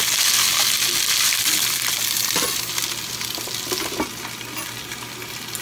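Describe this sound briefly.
Green beans sizzling in hot oil in a frying pan as they are tossed, with a few light knocks.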